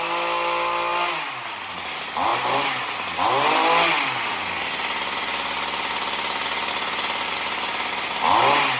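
Small two-stroke engine of a RedMax stick edger running on the bench. It runs fast, drops to idle about one and a half seconds in, then is briefly revved three times, each rev rising and falling back to idle. The idle has just been turned up to suit the load of the straight shaft.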